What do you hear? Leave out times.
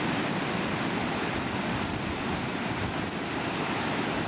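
Loud, steady rushing of a white-water mountain stream tumbling over rocks.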